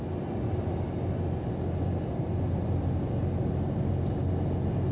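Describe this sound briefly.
Scania R500 truck cruising at speed, heard from inside the cab: a steady low drone of engine and road rumble.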